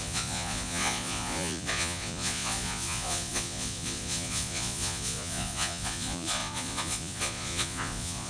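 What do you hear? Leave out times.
Garlic rice sizzling on a teppanyaki steel griddle as two metal spatulas chop, scrape and turn it, with frequent sharp clicks of the spatula edges striking the steel over a steady hiss.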